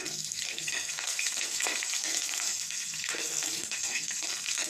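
Chopped garlic frying in a stainless steel wok, with a metal spatula clicking and scraping against the pan as it is stirred.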